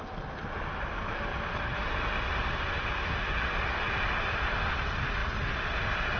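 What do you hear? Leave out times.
Steady engine and rushing noise of a vehicle.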